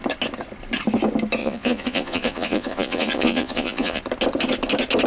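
A spoon scraping and clinking rapidly against the inside of a glass jar as sourdough starter, water and flour are stirred together to work out the lumps.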